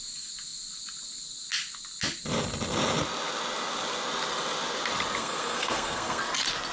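MAP gas torch being lit: gas hissing from the nozzle, two sharp clicks a little over one and a half seconds in, then the flame catches and burns with a steady rushing noise. Another click comes near the end.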